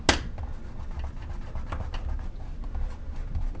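A single sharp click about a third of a second in as a paintbrush is set down, then faint rubbing and small ticks of fingers smoothing glued tissue paper flat on a journal page to press out air bubbles.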